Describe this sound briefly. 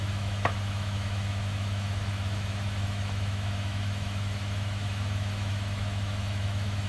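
A steady low hum, with a few light clinks and taps of a wooden spatula against a frying pan as chopped chicken is stirred.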